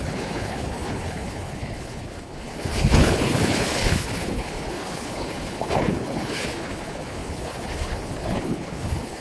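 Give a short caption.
Wind buffeting the microphone over choppy sea water.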